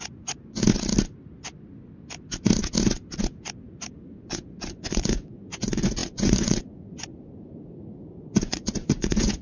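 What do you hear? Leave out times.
Computer keyboard typing: quick runs of keystroke clicks in irregular bursts, with short pauses between them.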